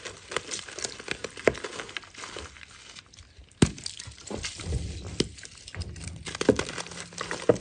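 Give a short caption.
A giant water-soaked block of reformed gym chalk being broken apart and crumbled by hand: continuous crunching and crackling, with a few louder sharp snaps as pieces break off.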